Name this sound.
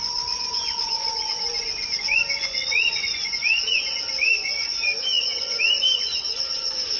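insects and birds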